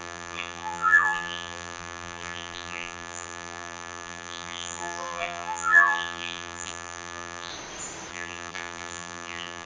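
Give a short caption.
Black-hooded oriole calling.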